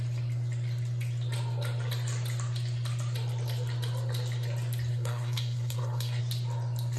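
Cat eating wet pâté from a plate: many quick, wet smacking and licking clicks, over a steady low hum.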